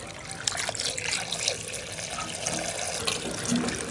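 Water sloshing and splashing as hands swish and rub sliced raw potatoes in a bowl of water to wash off the starch. It runs as a steady wash of water noise broken by many small splashes.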